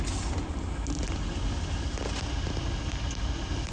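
A steady low rumble with a few light clicks scattered through it.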